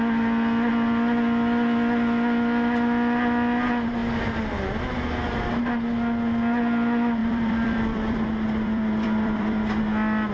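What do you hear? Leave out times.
Race car engine heard from inside the cabin, held at high revs down a long straight, its pitch climbing slowly in each gear.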